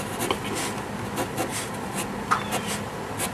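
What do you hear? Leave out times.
Pencil sketching on drawing paper: faint, short, irregular scratching strokes.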